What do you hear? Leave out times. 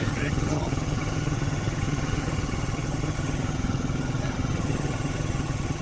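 Trials motorcycle engine running steadily, mostly at idle, with voices talking over it.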